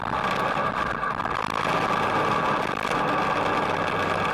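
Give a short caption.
Motorcycle engine running steadily at low revs with road noise, the wind hiss weak as the bike rides slowly behind a car.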